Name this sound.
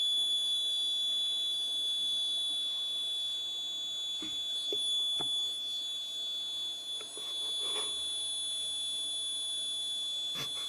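buzzer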